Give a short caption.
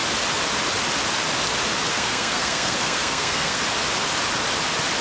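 Steady, unbroken rush of fast-flowing water.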